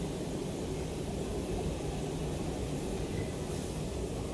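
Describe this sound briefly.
Steady rumble and hiss of an R142 subway car running along the track, heard from inside the car.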